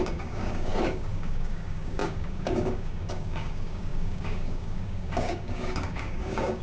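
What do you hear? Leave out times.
A flat metal spatula scraping and stirring thick flour dough in a metal pot, in many irregular strokes of metal on metal, while flour is worked into boiling water to make cooked chakli dough. A steady low hum runs underneath.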